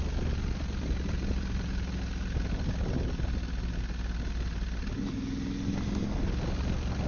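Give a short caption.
Motorcycle engine running under way, with wind rushing over the microphone.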